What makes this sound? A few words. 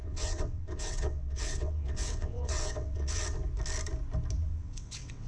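ratchet wrench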